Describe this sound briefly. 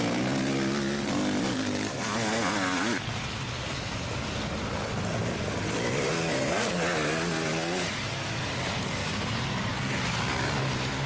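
Sidecarcross racing outfits' motorcycle engines running hard on the track, their pitch repeatedly rising and falling as the riders open and close the throttle, with more than one engine heard at once.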